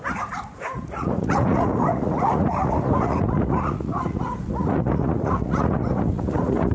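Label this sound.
dog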